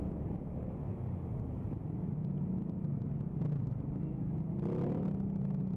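Motor scooter's single-cylinder engine running at low speed in slow, crowded traffic, a steady low hum with a brief higher engine note about four and a half seconds in.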